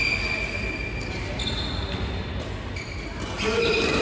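Badminton players' shoes squeaking on the court mat during a rally: one squeal right at the start that fades over a second or so, a fainter one midway, and another near the end.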